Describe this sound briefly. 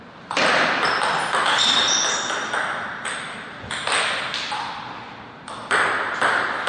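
Table tennis rallies: the celluloid-type ball clicking sharply off rackets and the table in quick alternating strokes.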